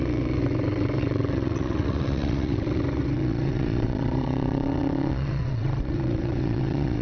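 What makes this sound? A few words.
motorcycle engine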